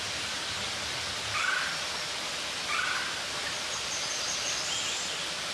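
Woodland ambience: a steady background hiss with two short bird calls a little over a second apart, the loudest sounds, followed by fainter high chirps.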